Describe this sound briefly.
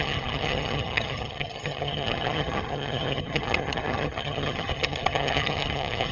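Riding noise from a bike-mounted camera: wind rumbling on the microphone over the fat-tire mountain bike's tires rolling on dirt trail, with frequent small rattles and clicks as the bike bounces along. The level swells and eases with the riding speed.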